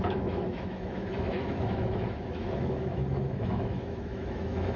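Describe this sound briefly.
Steam locomotive working hard uphill.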